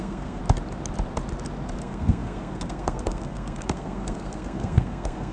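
Typing on a computer keyboard: irregular, quick key clicks, over a low steady hum.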